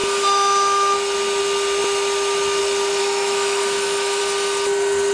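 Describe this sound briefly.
CNC router spindle running at about 22,500 RPM with a steady high whine, a carbide end mill cutting an aluminium block.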